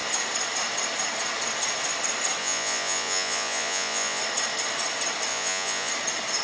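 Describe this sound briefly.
Metal coil slitting line running, a sheet being cut into narrow strips by the rotary slitter knives: a steady mechanical noise with several high-pitched whining tones and a rapid flutter.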